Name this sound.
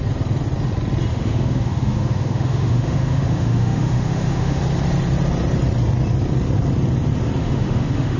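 motorcycle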